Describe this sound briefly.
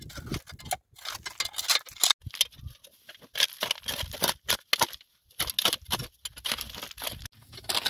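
Irregular rough scraping and rustling, stroke after stroke, from gloved hands working dry stony soil.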